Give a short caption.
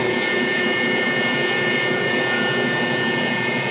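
Hydraulic power unit of a Niagara 350-ton press brake running steadily: a constant hum with a whine of several high steady tones over it.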